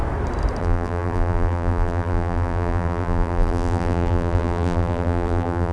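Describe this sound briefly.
Wind buffeting the microphone: a low, steady rush, with a few faint clicks over it.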